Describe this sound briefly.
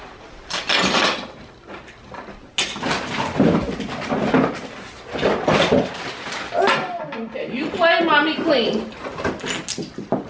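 Short wavering voice sounds without clear words, between stretches of rustling and handling noise.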